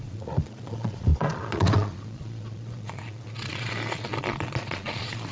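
Pages of a picture book being turned: paper rustling with a few sharp handling clicks, a couple of knocks about a half and one and a half seconds in, and a longer rustle near the middle.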